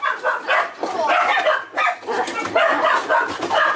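Dogs barking over and over without a break.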